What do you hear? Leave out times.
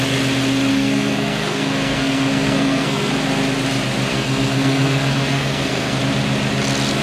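Zero-turn riding mower's engine running steadily under load with the blades engaged, cutting and mulching thick, tall weeds.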